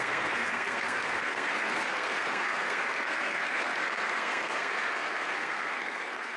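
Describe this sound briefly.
Crowd applauding.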